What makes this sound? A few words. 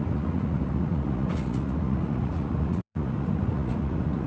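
airplane cabin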